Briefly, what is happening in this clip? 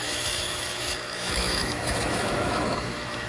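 Hollow-chisel mortising machine running, its quarter-inch chisel plunging into wood with a rasping sound.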